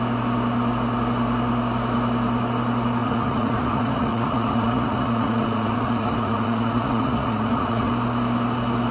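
A steady low machine hum over a constant rushing noise, unchanging in level.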